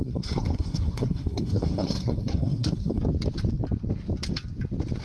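Shovel and hoe blades scraping and chopping into dry, stony earth: a run of sharp scrapes and knocks over a steady low rumble.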